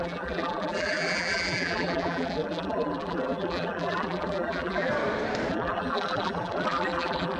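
A buzzer sounds once, about half a second in, for a little over a second, over steady crowd chatter and background voices.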